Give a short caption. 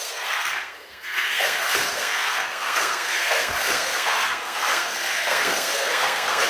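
Simple electromagnetic trains (batteries with neodymium magnets on the ends) running through bare wire-coil tracks, a rubbing hiss that swells and fades as they pass.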